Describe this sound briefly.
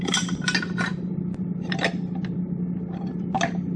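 Scattered metallic clinks and knocks as a motorcycle's rear axle is slid out and the rear wheel is worked free of the swingarm.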